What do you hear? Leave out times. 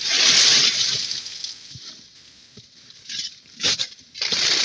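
Plastic tarp rustling and crinkling, with snow crunching underfoot, as a person crouches and climbs into a tarp shelter.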